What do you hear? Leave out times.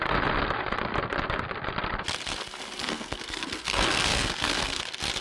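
Bissell upright vacuum cleaner running while its floor head crunches through a pile of crinkly metallic foil pieces and plastic beads on carpet, a dense crackling over the motor.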